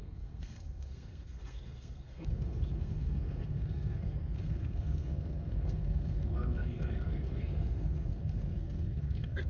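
Steady low rumble of a small car's engine and tyres heard from inside the cabin while driving, stepping up markedly louder about two seconds in and then holding steady.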